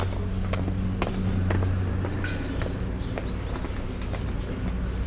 Suzumushi-dera, Kyoto - stairs, meadow behind the fence
Kyoto, Kyoto Prefecture, Japan